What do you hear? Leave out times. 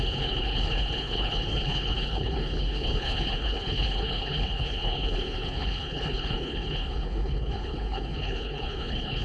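Motorcycle riding along a hard-packed gravel road: a steady, loud rush of wind on the microphone mixed with engine and tyre noise, unbroken throughout.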